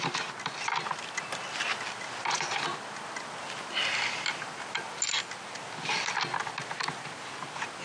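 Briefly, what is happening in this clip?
Metal clicks and clacks of a Remington 700 bolt-action rifle being handled and loaded, coming in short clusters of quick clicks.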